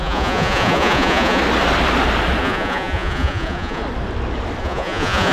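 Sea waves washing onto a beach, swelling about half a second in and again near the end, with a low rumble of wind on the microphone.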